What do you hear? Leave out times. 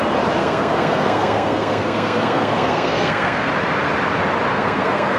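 Steady roar of open-air airfield ambience, a wide even rush.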